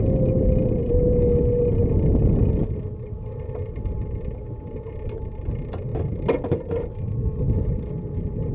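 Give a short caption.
Wind buffeting the microphone over the steady noise of a boat's outboard motor running while trolling.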